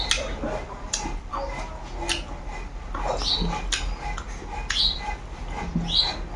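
Close-miked eating by hand: wet chewing and lip smacking, with sharp mouth clicks about once a second.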